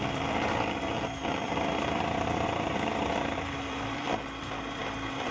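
Electric hand mixer running steadily, its beaters whisking a raw egg in a bowl. The motor gives a constant hum under an even whirring.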